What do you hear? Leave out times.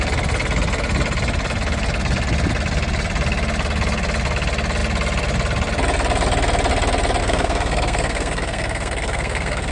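Isuzu 100 hp marine diesel engine running steadily, heard close up in the open engine compartment.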